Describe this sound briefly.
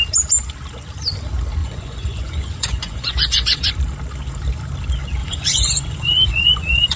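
Tledekan gunung, a small songbird, singing a varied run of high chirps and quick trills.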